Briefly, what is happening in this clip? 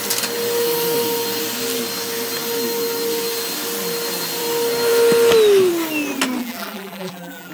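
Upright vacuum cleaner running steadily, an even motor whine over the rush of suction.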